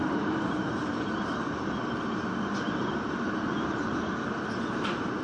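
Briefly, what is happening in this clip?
Daejeon Metro Line 1 train running through a tunnel: a steady, loud rumble of wheels on rail.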